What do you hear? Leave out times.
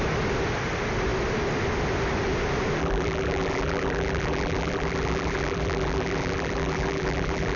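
Motor and propeller of an RC model aircraft, recorded in flight by its onboard camera.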